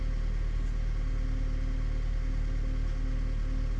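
Steady low mechanical hum with a faint higher tone that comes and goes several times.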